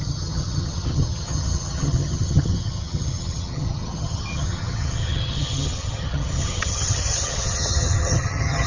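Twin propellers of a radio-controlled OV-10 Bronco model on final approach and touchdown: a faint hiss that grows brighter and louder over the last few seconds as the plane comes in. A low rumble runs underneath throughout.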